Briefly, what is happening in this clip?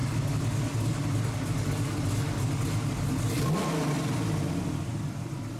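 A 1967 Camaro's 502 cubic-inch GM Performance Parts big-block V8 idling, revved briefly several times.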